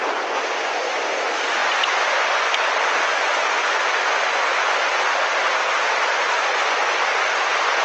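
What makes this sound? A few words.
floodwater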